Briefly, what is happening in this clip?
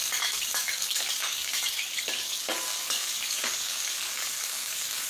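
Sliced shallots sizzling in hot oil in an aluminium wok, stirred with a metal spatula that scrapes and clicks against the pan. The sizzle is loudest as the shallots go in and eases off gradually.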